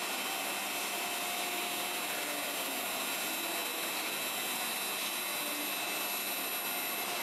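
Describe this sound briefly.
Steady whooshing machinery noise of a railway station platform, with faint steady tones.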